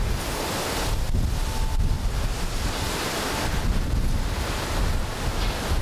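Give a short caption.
Wind buffeting the microphone.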